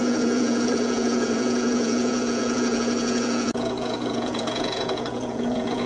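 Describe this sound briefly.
Drill press running with a steady motor hum as its twist bit bores through the steel handle of a pipe wrench.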